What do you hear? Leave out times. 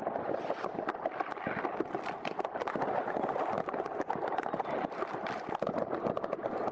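Many fireworks going off at once.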